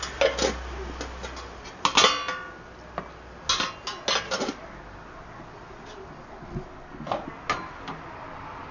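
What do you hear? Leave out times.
Eating utensils clinking and knocking against bowls and dishes in irregular clusters, a few of the clinks ringing briefly.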